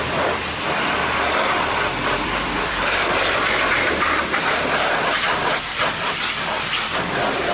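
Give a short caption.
High-pressure water jet blasting mud off a truck's wheel, hub and leaf springs: a loud, dense hiss and spatter that swells and dips as the jet moves over the metal and tyre.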